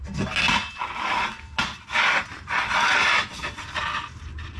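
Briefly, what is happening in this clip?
Wood being rubbed down by hand with an abrasive.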